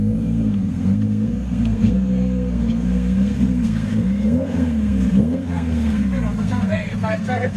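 A car engine revving, its pitch rising and falling over and over as the car is driven hard on a wet lot.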